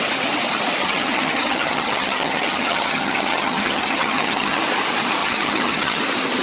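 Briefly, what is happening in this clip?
Shallow rocky stream rushing over rock slabs and small cascades, a steady dense wash of water noise.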